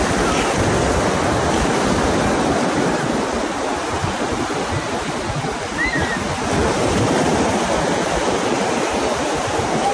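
Small waves washing up on a sandy beach in a steady rush, with wind buffeting the microphone in low, uneven rumbles.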